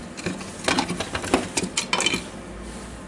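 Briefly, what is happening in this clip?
Parts of a Makita DDF456 cordless drill being handled: the plastic housing halves, switch and wiring click, tap and clatter against each other and the wooden tabletop in irregular knocks.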